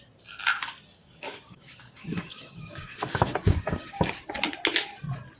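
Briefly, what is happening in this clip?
Close-miked eating sounds of a person eating rice and curry by hand: chewing and lip smacks, with short clicks and taps of fingers against a steel plate.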